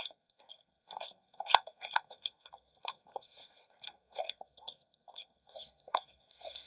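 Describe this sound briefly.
Spatula stirring thickening custard cream in a stainless steel saucepan: soft, irregular wet squelches and scrapes against the pan.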